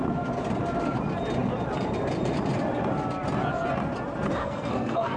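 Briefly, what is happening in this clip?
A crowd outdoors: many overlapping voices talking and calling, with scattered knocks and a few short held calls.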